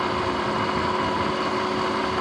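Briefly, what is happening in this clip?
Sur-Ron X electric dirt bike's motor and drivetrain whining as it rides along, a two-note whine that creeps slowly up in pitch as it gathers speed.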